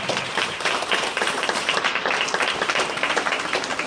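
Audience applauding: many people clapping at once, breaking out suddenly and keeping up densely.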